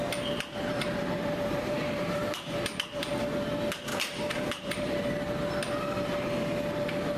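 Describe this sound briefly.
Air hockey puck clacking against the mallets and the table's rails in a fast rally, sharp knocks at an irregular pace, over a steady hum.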